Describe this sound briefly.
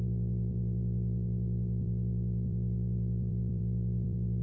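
A steady, unchanging low drone of several layered tones, presented as the 'sound' of Uranus's moon Oberon: an audio rendering of space data rather than sound heard in space.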